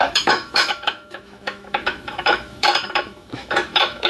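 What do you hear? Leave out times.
Repeated light metallic clicking and clattering of hand tools and metal parts as a small portable generator is put back together, including a wrench working on the spark plug.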